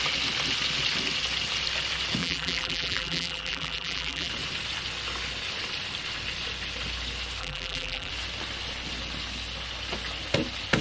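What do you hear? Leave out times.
Hot oil sizzling steadily as food fries.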